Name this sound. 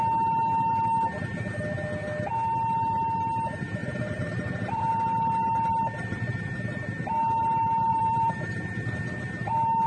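level crossing alarm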